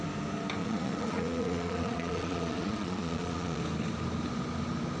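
Volvo excavator's diesel engine running steadily as the arm digs and swings, with a faint higher whine from the hydraulics coming and going, heard from the operator's cab.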